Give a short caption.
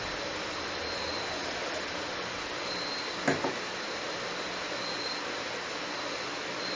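Steady room tone.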